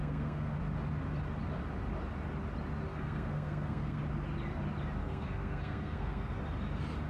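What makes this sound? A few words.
hum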